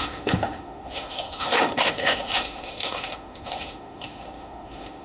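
Paper coffee filters rustling and crinkling as one is pulled off a stack and gathered by hand, in short irregular scratches, the sharpest a little under one and a half seconds in.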